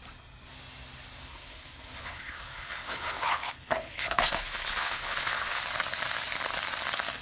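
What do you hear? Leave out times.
Thin crepe batter sizzling in a hot non-stick frying pan, with a spatula scraping and clicking against the pan.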